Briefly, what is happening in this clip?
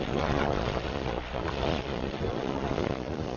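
Wind buffeting the microphone.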